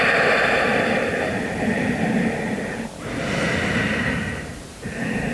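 A woman's slow breathing while holding a yoga stretch, in long breaths with brief pauses about two and a half and four and a half seconds in.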